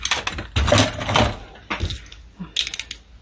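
A plastic snap-off box cutter being handled: scattered clicks and knocks, then a quick run of sharp ratcheting clicks just past two and a half seconds in as its blade is slid out.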